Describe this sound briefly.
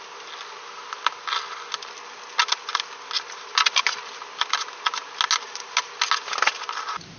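Thick pieces of leather handled and rubbed against each other and a wooden workbench.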